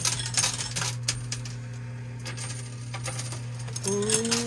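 Quarters clinking and dropping on a coin pusher machine's metal playfield, many quick irregular clinks over a steady low hum.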